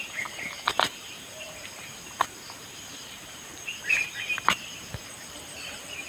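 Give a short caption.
White tree mushrooms being snapped and torn off a mango tree's bark by hand: a few short, sharp snaps.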